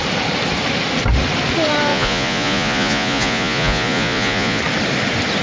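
Steady outdoor hiss with a single sharp, low thump a little under one and a half seconds in, followed by a brief vocal sound.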